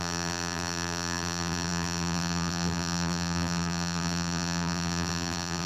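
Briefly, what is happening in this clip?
Diesel engine of a JCB 3DX backhoe loader running steadily as it digs mud and loads a tractor trolley, its note shifting slightly a couple of times with the load, with a few faint knocks.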